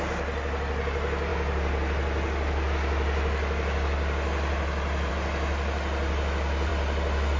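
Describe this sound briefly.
Steady low rumble of ships' diesel engines, with a droning hum on top.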